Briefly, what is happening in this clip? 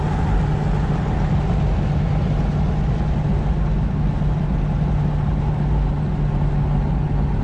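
Toyota FJ Cruiser's 4.0 L V6 and tyres heard from inside the cabin while cruising on the highway: a steady engine drone over road noise.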